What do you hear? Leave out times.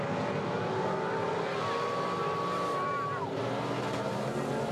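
A pack of dirt modified race cars running hard together, their engines overlapping, the pitch wavering as they power through the turns.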